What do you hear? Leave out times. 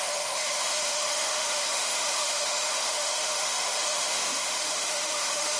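Shop vacuum motor spinning up and running steadily with a loud hiss, while a metal lathe turns the outer diameter of a fibre-reinforced phenolic gear blank.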